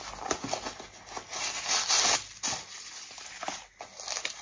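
Tissue paper rustling and crinkling in irregular bursts as packing paper is pulled out of a new shoe.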